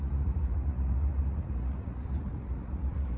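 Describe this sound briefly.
A cat with stomatitis licking and lapping at canned tuna in a plastic dish: small wet clicks at irregular intervals. Under them runs a steady low rumble.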